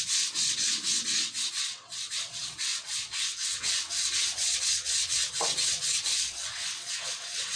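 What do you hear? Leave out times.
Hand sanding with sandpaper.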